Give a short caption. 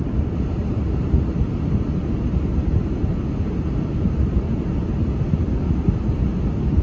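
Steady low rumble of an idling car engine heard from inside the stationary car's cabin.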